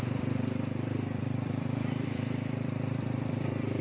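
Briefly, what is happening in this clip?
Motorcycle engine running steadily while being ridden in traffic.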